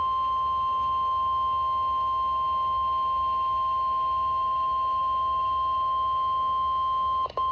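NOAA Weather Radio 1050 Hz warning alarm tone, a loud, steady single-pitched tone played through a Midland weather alert radio's speaker, sent as the weekly test of the alarm that switches on tone-alert receivers. About seven seconds in it cuts out for a moment, then resumes.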